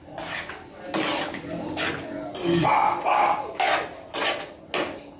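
A metal ladle stirring and clinking against a metal wok of soup, with a dog barking a few times in short sharp barks, loudest about three seconds in.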